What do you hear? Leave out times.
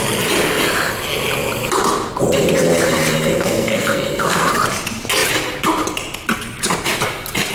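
Six singers performing a contemporary vocal piece made of noisy breath and mouth sounds in short, uneven spurts.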